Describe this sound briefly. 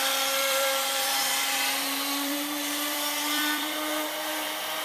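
Router motor in a table-mounted pin router running steadily while its bit cuts wood, following a template against the guide pin.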